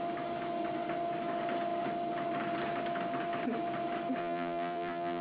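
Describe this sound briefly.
Electric treadmill running with a steady motor whine, and light irregular ticking as cats walk on the moving belt.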